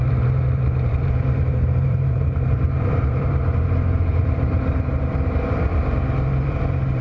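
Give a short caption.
Slick 540 aerobatic plane's piston engine and propeller heard from inside the cockpit, running loud and steady through aerobatic manoeuvres, the drone swelling and easing a little without changing pitch much.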